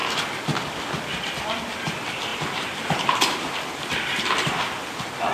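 A horse walking on soft arena footing: a run of faint, irregular hoof footfalls.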